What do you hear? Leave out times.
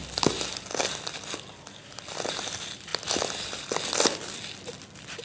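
Dry moulded yellow sand domes crushed in the hands, crunching and crumbling, with loose sand sifting through the fingers.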